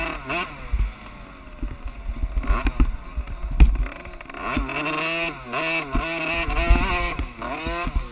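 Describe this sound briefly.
Dirt bike engine revving up and down repeatedly while riding a motocross track, with scattered low thumps.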